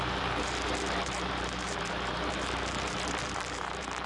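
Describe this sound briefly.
Four-wheeler engine running steadily while it drives across grass, with wind and rumble on the microphone.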